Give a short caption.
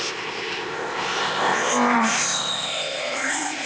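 Several gas-powered 1/5-scale Baja RC buggies with small two-stroke engines buzzing around the track. Their pitch keeps rising and falling as they accelerate out of corners, brake and pass, with several engines overlapping.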